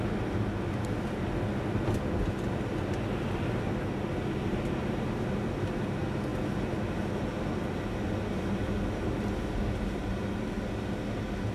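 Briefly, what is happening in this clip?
Engine and tyre noise heard inside an Audi S8's cabin while driving at an even pace, a steady drone with a low rumble.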